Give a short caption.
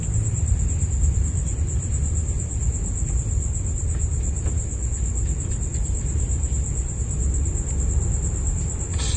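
A cricket trilling steadily at a high pitch, over a constant low rumble.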